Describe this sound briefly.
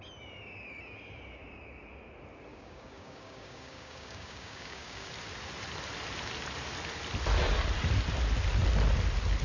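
Thunderstorm: steady rain with thunder. The rain builds.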